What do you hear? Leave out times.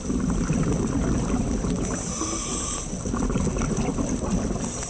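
Scuba regulator breathing underwater.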